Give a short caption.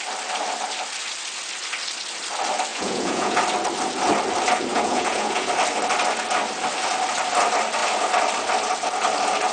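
Heavy rain pouring on trees and foliage, a dense steady hiss.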